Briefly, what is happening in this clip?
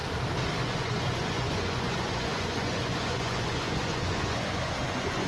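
Steady, even hiss of noise with no change in level and no sound from the bears.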